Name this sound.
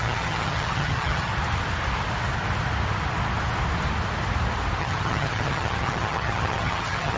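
rain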